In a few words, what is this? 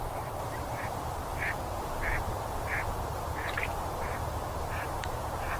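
duck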